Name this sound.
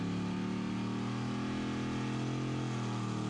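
truck engine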